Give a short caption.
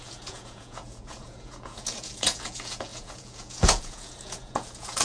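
Shrink wrap being cut and peeled off a cardboard trading-card hobby box, the plastic crinkling, with scattered clicks, taps and scrapes of the box being handled.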